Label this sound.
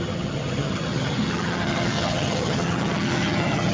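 engine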